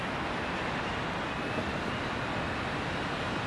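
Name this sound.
jet airliner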